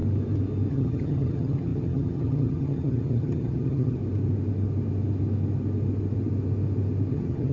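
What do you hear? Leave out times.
Steady low drone of a high-wing turboprop airliner's engines and propellers, heard inside the cabin during the climb after take-off.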